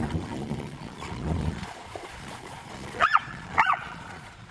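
A low rushing noise that fades out about one and a half seconds in, then a dog gives two short high-pitched yips about half a second apart, each rising and falling in pitch.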